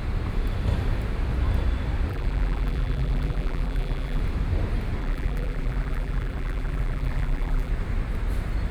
MingShui Park, Taipei City - in the Park
Night park, Traffic Sound
Please turn up the volume a little. Binaural recordings, Sony PCM D100+ Soundman OKM II
Zhongshan District, Taipei City, Taiwan